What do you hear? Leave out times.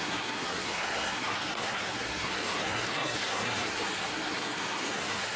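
Steady rushing of a rocky mountain stream.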